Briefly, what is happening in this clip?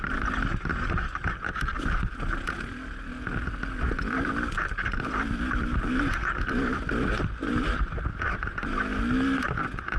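Dirt bike engine running under load, its pitch rising and falling over and over with the throttle, with frequent sharp knocks and rattles from the bike over rough ground.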